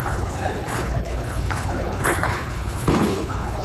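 Voices talking in a large hall, with a few light, sharp taps of a table tennis ball between points. The loudest is a single knock about three seconds in.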